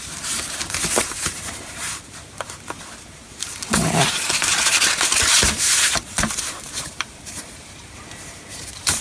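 Paper handling: sheets of paper and wallpaper sliding and rustling on a table, with scattered light taps. A louder stretch of rustling comes about midway.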